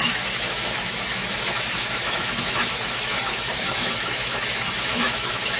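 Steady background hiss and hum, with a few faint taps of a cleaver slicing raw chicken breast on a plastic cutting board.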